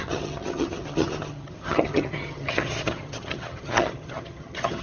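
Pages of a thick photobook being turned by hand: paper rustling and flipping, with a string of short, crisp page sounds.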